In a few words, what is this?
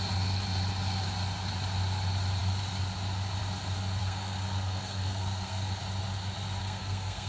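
combine harvester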